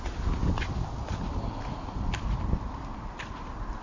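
Footsteps on a path, a sharp step every half second to a second, over a low rumble of wind on the microphone.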